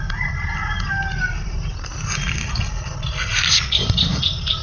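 A rooster crowing once, a drawn-out call lasting about a second and a half, followed near the end by a quick run of short, high chirps.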